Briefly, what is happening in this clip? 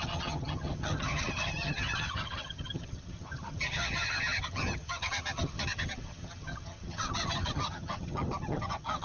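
A flock of domestic geese honking again and again, many calls overlapping, as they crowd around to be fed.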